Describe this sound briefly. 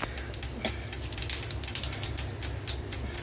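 Cumin seeds crackling in hot oil in a wok during tempering.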